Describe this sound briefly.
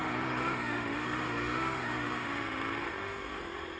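Off-road vehicle engine revving up and pulling hard under load while climbing a steep dirt hill.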